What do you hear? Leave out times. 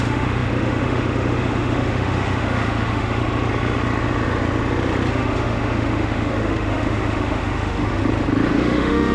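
Honda CRF450RX dirt bike's single-cylinder four-stroke engine accelerating from a near stop and riding on.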